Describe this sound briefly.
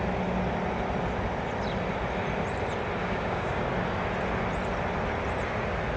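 Steady hum and hiss heard inside a stationary car's cabin, even throughout, with a faint low tone coming and going.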